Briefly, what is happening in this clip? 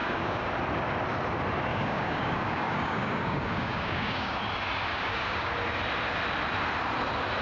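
Boeing 777-300ER's GE90 turbofan engines running as the airliner rolls on the runway, a steady dense jet rumble.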